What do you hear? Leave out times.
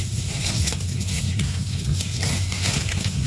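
Dry leaf litter crackling and rustling as it is disturbed.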